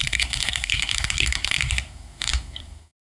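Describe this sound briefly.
Typing on a split mechanical keyboard with Gateron Oil King linear switches and XDA PBT keycaps.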